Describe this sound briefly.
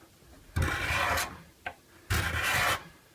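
Freshly sharpened steel card scraper drawn over a wooden strip, each stroke a short rasping scrape as its burr cuts shavings.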